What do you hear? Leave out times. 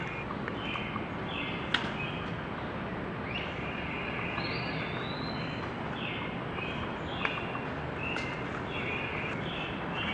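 Wild turkey calling.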